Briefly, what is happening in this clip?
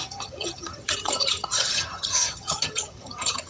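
Close-miked, wet eating sounds: fingers squelching and mixing food in a bowl of dal, with chewing and scattered sharp mouth clicks.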